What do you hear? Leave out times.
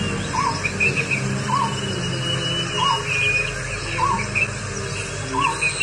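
Birds calling.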